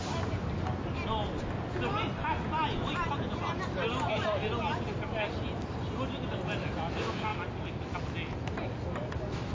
Soundscapes > Urban
People playing ping pong at Seward Park
Some people playing ping pong at Seward Pard, Chinatown NYC
field, kids, people, pingpong, recording, walk